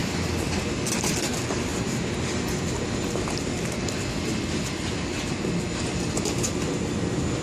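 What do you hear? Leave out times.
Footsteps crunching on a thin layer of fresh snow over ice, heard as a few short bursts of crackling, over a steady background hiss.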